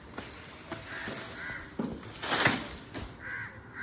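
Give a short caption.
Crows cawing repeatedly in short calls.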